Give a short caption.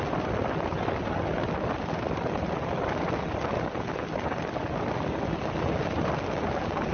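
Small motorboat under way on a river: the engine's steady drone mixed with water rushing along the hull, loud and unchanging throughout.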